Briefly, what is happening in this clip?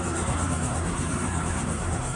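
Robinson R44 Clipper II helicopter running steadily: the drone of its six-cylinder Lycoming piston engine with the fast, even beat of its rotors, holding a steady pitch and level.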